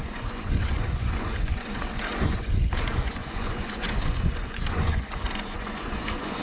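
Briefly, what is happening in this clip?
Mountain bike ride on a dirt trail: wind buffeting the microphone over the steady noise of tyres rolling, with scattered rattles and clicks from the bike.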